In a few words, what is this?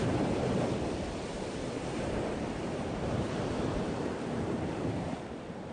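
rushing noise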